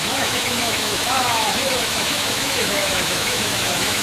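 Steady rush of a forest stream flowing over rocks into a natural pool, with faint voices in the background.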